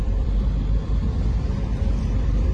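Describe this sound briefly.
Low, steady rumble of a car driving along a city street: engine and tyre road noise.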